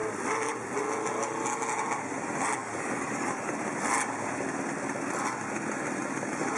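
Vintage motorcycle engines running at a start line, their pitch rising and falling as bikes pull away one after another, with a few short sharp cracks among them.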